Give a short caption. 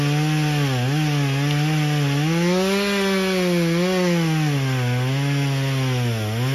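Gas chainsaw cutting into a tree trunk, its engine pitch repeatedly sagging and climbing back as the chain bites into the wood and eases off.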